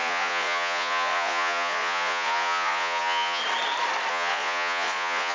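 Crowd of spectators applauding steadily in a hall.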